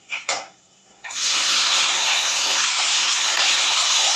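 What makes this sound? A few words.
frying food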